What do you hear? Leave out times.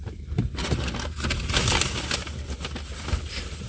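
Paper burger wrapper crinkling and rustling as a fast-food cheeseburger is handled and bitten into.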